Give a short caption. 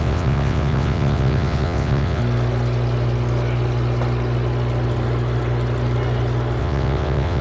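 Aquarium water pump running with a steady hum, with water pouring and splashing into the fish tank.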